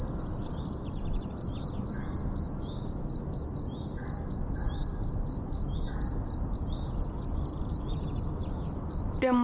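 Crickets chirping steadily at night, a regular high-pitched pulse of about five chirps a second.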